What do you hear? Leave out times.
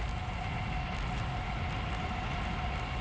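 Wind rushing over the camera microphone and tyre noise on asphalt as a road bike coasts downhill at about 45–50 km/h, with a steady whine over the rush.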